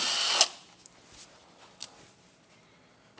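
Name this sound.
power tool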